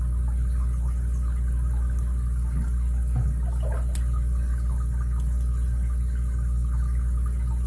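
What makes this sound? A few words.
lock pick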